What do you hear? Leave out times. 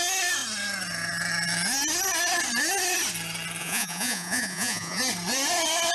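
Alpha 3.5cc nitro engine of a 1/8-scale Hobbytech Spirit EVO buggy revving up and dropping back to idle again and again.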